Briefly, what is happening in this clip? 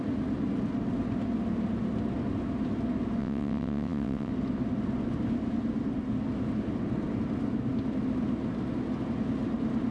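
Car engine and road noise heard from inside the cabin while driving: a steady low drone whose pitch drifts only slightly.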